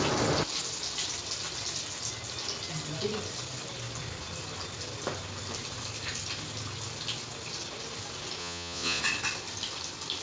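Marinated fish steaks deep-frying in hot oil: a steady sizzling hiss with scattered crackles and pops, a few louder crackles about eight and a half seconds in.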